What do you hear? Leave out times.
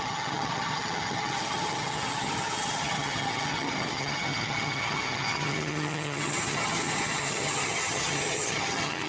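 A wood lathe runs with a steady hum while a tool works the spinning wood in repeated short scraping passes.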